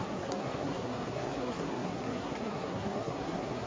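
Steady rush of a shallow river flowing over rapids, heard close to the water surface, with a single click about half a second in.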